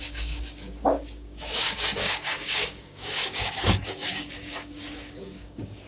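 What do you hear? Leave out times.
A sponge rubbing over the stainless steel top and sides of a gas stove in repeated back-and-forth scrubbing strokes, coming in several spells with short pauses between.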